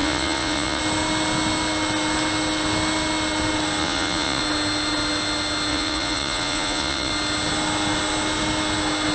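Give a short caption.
Electric motor and propeller of an RMRC Penguin FPV plane whining steadily in flight, heard from the camera aboard with rushing air.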